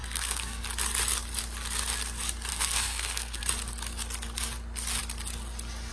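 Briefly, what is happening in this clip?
Thin plastic packaging crinkling and rustling as it is handled and pulled at, a continuous run of small irregular crackles.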